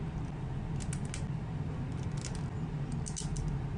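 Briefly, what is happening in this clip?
Plastic building bricks clicking and snapping as hands press plates and tiles together, with scattered sharp clicks.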